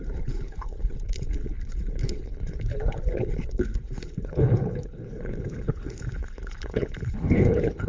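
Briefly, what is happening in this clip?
Muffled underwater water noise recorded from inside a camera housing: a dull, low rush with scattered small clicks and knocks.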